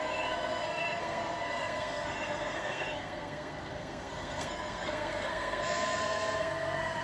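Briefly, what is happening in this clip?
RC truck sound unit in a Tamiya Scania R470 model playing a steady simulated truck engine.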